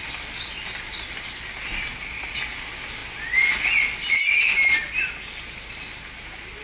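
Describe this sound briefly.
Small songbirds chirping and twittering in short bursts, with a few sharp clicks among them.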